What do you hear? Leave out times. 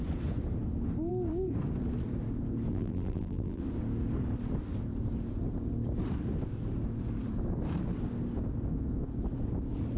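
A boat engine runs steadily under load as the hull works through rough, deep-troughed waves.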